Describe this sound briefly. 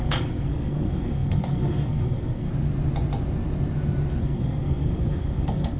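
Scattered light clicks of a computer keyboard, about a dozen irregular taps, over a low steady hum.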